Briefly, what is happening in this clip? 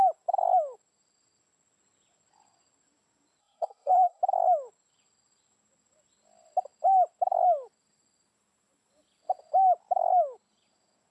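Spotted dove cooing.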